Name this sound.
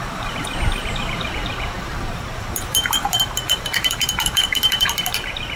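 glass jar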